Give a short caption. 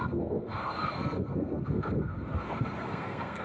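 Wind buffeting the phone's microphone: a loud, gusty low rumble.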